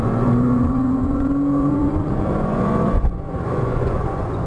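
Porsche Cayman 987.2's 2.9-litre flat-six heard from inside the cabin, revving up under hard acceleration in second gear. About three seconds in, the note breaks briefly for the upshift to third, then pulls on.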